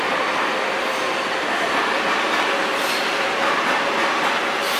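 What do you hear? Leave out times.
New York City Subway R188 7 train running out of the station into the tunnel: a steady rumble of steel wheels on rail with a faint steady whine.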